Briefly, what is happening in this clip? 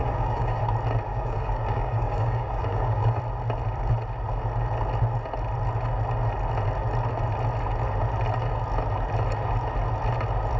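Steady wind noise and road rumble from a bicycle rolling along, picked up by a handlebar-mounted GoPro Hero 4.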